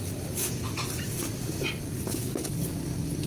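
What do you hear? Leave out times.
A knife cutting hands of pisang ambon bananas off the stalk of a harvested bunch: scattered crisp cuts, clicks and snaps.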